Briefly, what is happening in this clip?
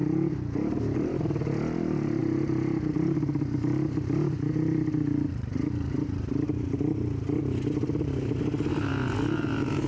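Small four-stroke single-cylinder motorcycle engine (a Honda Win trail bike fitted with a Yamaha Jupiter engine) running continuously under varying throttle, its revs wavering up and down, with some rattling.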